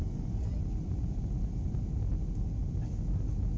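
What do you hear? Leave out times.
Steady loud rumble of an airplane cabin on descent: engine and airflow noise heard from a window seat.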